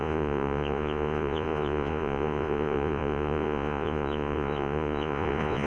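Newly hatched Kadaknath chick peeping: short, high, falling peeps, four in a row about a second in and four more after about four seconds, over a steady hiss. A single sharp click near the end.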